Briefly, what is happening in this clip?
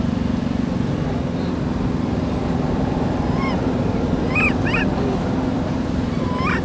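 A steady low engine-like hum with an even level.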